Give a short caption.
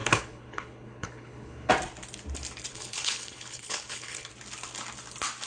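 A plastic trading-card pack wrapper crinkling as it is handled and opened, after a few light clicks and taps.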